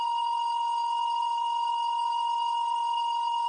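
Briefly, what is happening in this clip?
Loud, steady 1 kHz line-up test tone.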